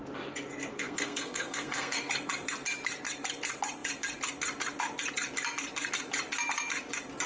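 A fork beating an egg with a splash of water in a ceramic bowl, clicking against the bowl about six times a second, starting about half a second in.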